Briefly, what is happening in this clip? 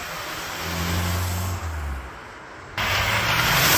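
Japanese cars accelerating past one after another, their engines revving up through the gears. Each run climbs steadily in pitch and breaks off at a gear change, several times over.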